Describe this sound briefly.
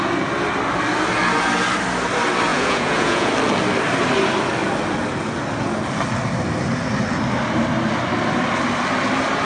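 A pack of late model stock cars racing at speed, their V8 engines running together in a loud, steady din. The pitch sweeps up and down over and over as the cars pass.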